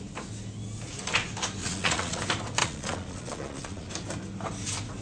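A sheet of paper rustling and scraping in several short bursts as it is handled and slid into the paper path of a small HP DeskJet inkjet printer, with a faint steady low hum underneath.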